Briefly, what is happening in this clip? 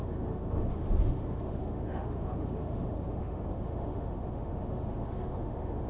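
Inside a moving city transit bus: steady engine hum and road rumble as the bus drives along.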